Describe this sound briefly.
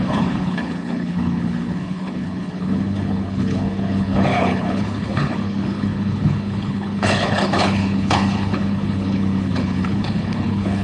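Diesel engine of a long-reach demolition excavator running steadily, with scattered knocks and crashes as its crusher jaw breaks the concrete frame of a building and debris falls.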